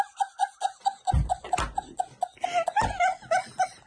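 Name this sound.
laughter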